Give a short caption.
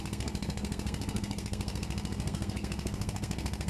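Boat engine running steadily: a loud low hum with a fast, even pulse.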